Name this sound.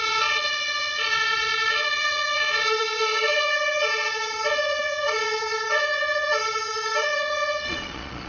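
fire engine siren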